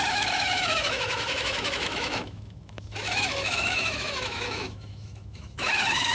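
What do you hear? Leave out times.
Redcat Gen8 Axe Edition RC crawler's sensored brushless motor and geared drivetrain whining in three runs as the throttle is worked under load on a steep rock climb, the pitch rising and falling with motor speed.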